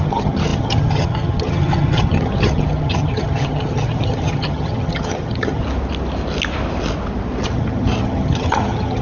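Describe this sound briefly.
Close-up eating sounds of raw cucumber being bitten and chewed: irregular crisp crunches and wet chewing, with a faint steady low hum behind.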